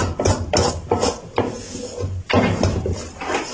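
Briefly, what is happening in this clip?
Wooden spoon stirring and scraping melted jaggery around a metal pan, with many irregular knocks and scrapes of the spoon against the pan's sides and bottom.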